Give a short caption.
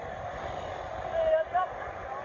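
Several small motorcycle engines running at steady high revs as riders hold wheelies, with voices calling out over them.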